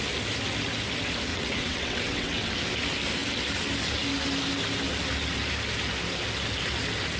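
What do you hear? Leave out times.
Rohu fish steaks shallow-frying in hot oil in a frying pan: a steady sizzle.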